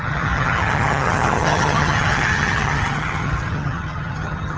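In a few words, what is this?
street ambience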